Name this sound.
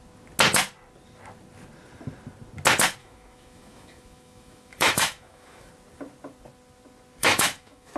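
staple gun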